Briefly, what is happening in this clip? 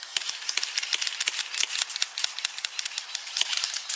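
Airsoft guns firing.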